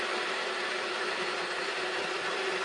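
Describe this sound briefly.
Ninja Precision Processor's motor running its auto-spiralizer, cutting a piece of butternut squash pressed down the chute with the food pusher.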